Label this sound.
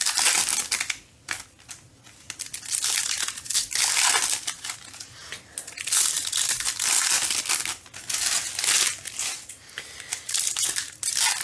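card wrappers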